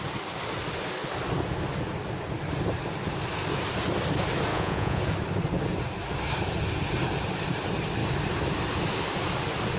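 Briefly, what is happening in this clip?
Small waves breaking and whitewater washing up the beach, with wind buffeting the microphone.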